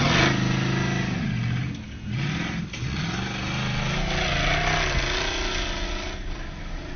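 Engine of an off-road buggy on big tyres revving hard as it climbs a sand hill, the pitch rising and falling again and again as the throttle is worked, then fading as the buggy gets farther away near the end.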